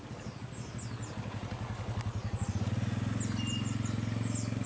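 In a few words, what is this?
vehicle engine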